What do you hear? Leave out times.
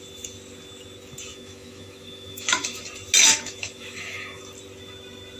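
Steel spoon scraping vegetables out of a frying pan and onto a steel plate, with ringing metal clinks.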